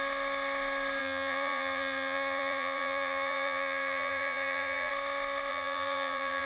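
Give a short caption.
Electric motor and propeller of an RC airplane running steadily in flight, a constant whine whose pitch barely changes.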